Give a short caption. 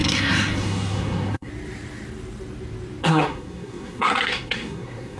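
Several short farts in a row.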